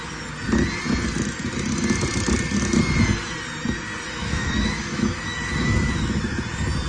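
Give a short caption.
Electric hand mixer switched on and running, its twin beaters churning a thick peanut butter and powdered sugar mixture in a glass bowl. The motor's whine wavers up and down as the beaters labour through the stiff mixture.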